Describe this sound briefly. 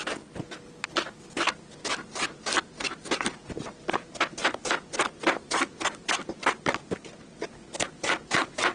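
Knife slicing eggplant into thick rounds, each cut ending in a sharp tap on a plastic cutting board.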